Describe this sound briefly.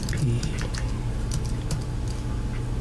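Typing on a computer keyboard: quiet, irregular key clicks.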